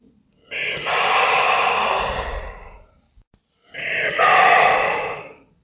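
A person's heavy breathing in sleep: two long, sighing breaths of about two seconds each, the second starting about four seconds in.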